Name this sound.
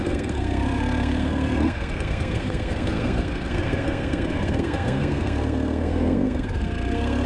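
motorcycle engine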